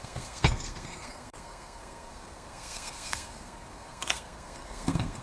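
Scissors and a crochet hook being handled on a tabletop: scattered clicks and taps, the sharpest about half a second in, with a duller thump a little past halfway.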